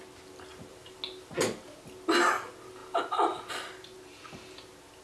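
A person spitting a chewed jelly bean out into a paper cupcake liner: four short breathy bursts from the mouth and throat, between about one and three seconds in.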